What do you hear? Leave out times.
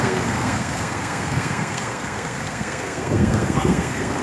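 Heavy rain pouring down in a windstorm, a steady hiss.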